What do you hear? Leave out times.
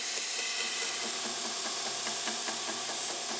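A belt grinder running while an ash knife handle is sanded against the moving abrasive belt: a steady machine tone under the hiss of wood rubbing on the belt.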